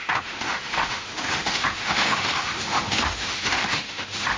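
A herd of caribou galloping over snow: many hooves pounding in a rapid, irregular patter.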